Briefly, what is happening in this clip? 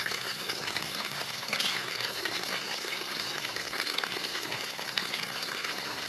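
Pot of potato, carrot and ground beef soup boiling: a steady bubbling crackle with a few small ticks.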